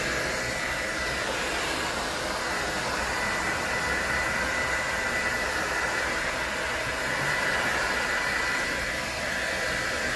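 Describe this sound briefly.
Handheld hair dryer running steadily, a rush of blown air with a thin high whine from its motor, as it dries a wet cat's fur.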